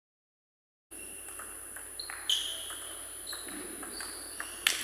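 After about a second of silence, a table tennis rally: the ball clicks off the bats and the table at an irregular pace, with two louder knocks and a few short high squeaks.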